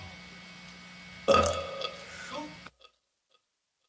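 About one and a half seconds in, a person makes a single short belch-like vocal noise, with a faint trailing bit just after, then dead silence.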